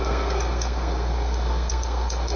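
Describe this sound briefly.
Scattered light clicks and soft rustles of a thin single-strand copper wire being threaded through small holes in a 3D-printed plastic adapter and handled between the fingers.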